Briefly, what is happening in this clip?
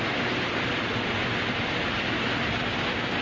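Several air bikes (fan bikes) ridden flat out, their fan wheels making a steady rushing whoosh.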